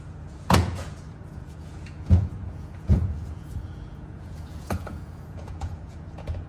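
Scattered sharp knocks and clunks of parts and hand tools being set down and tapped during wheel-bearing and hub work, five or six in all, the loudest about half a second in and just under two and a half seconds in, over a low steady hum.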